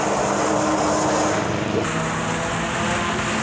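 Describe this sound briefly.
BMW E46 engine revved hard, its pitch climbing again and again and dropping back as the car accelerates, shifts and brakes between tight turns, with tyre noise on wet tarmac.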